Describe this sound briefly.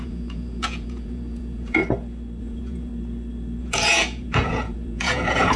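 Kitchen knife slicing and chopping mushrooms on a cutting board: a long run of short, irregular scraping cuts.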